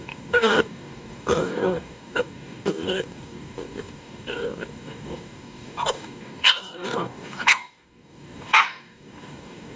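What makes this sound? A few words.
puppy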